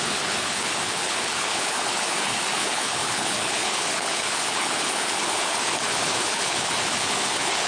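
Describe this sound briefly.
Heavy rain falling steadily in a thunderstorm downpour, an even, unbroken hiss with a couple of faint sharp ticks.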